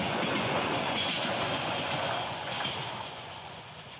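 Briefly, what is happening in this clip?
A diesel-electric locomotive and its passenger coaches pass close by, with wheels clattering rapidly over the rail joints.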